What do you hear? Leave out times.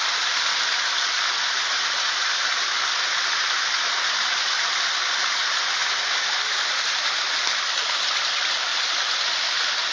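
Small waterfall splashing steadily into a shallow rock pond.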